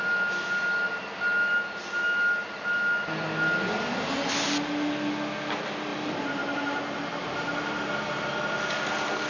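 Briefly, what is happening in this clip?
Diesel garbage truck running with a high steady tone over the engine and scattered clanks.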